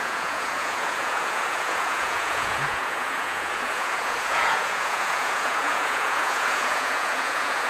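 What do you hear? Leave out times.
Steady rush of a waterfall's falling water.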